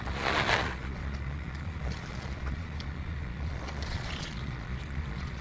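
Low steady rumble of wind on the microphone, with a short hissing rustle just under half a second in and a few faint clicks.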